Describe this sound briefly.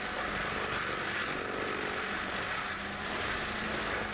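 Cat compact track loader running at work with a forestry mulcher head spinning, its drum teeth chewing through mulch, debris and dirt on the ground. A loud, steady mix of diesel engine and grinding drum throughout.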